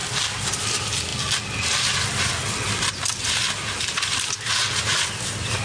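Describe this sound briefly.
Dry, crumbly lumps of sandy dirt and cement crushed in the hands and showering onto a pile on a concrete floor: a continuous gritty crunching with many small cracks, over a steady low hum.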